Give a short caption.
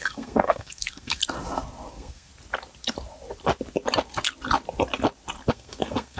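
Close-miked chewing and biting of a mouthful of malatang, wet mouth clicks and soft crunches coming quickly and unevenly.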